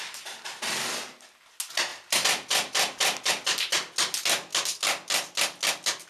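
Paintball markers firing a rapid string of shots, about five a second, laying down cover fire. A short stretch of scuffling noise comes first.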